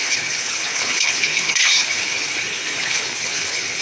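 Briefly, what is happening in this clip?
Stick samosas deep-frying in hot oil in a steel pan, a steady sizzle.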